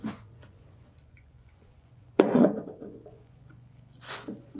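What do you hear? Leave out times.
Full aluminium drink cans being lifted out of a plastic bag and set down one by one on a wooden table: about a dozen separate knocks and clinks, some ringing briefly.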